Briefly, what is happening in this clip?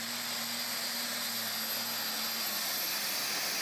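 Turbocharged diesel engine of a Pro Stock/Super Stock pulling tractor running wide open under full load as it pulls the sled down the track.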